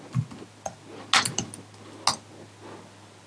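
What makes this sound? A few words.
computer keyboard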